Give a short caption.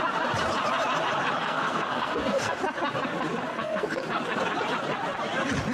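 A large studio audience laughing loudly, breaking out all at once.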